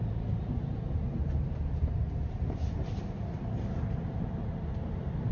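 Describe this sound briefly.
Kia Granbird Parkway coach's diesel engine idling with the air conditioning running: a steady low hum heard inside the passenger cabin, with scattered faint clicks.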